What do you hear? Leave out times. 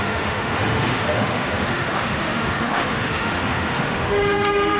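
Steady rumble of heavy vehicle noise.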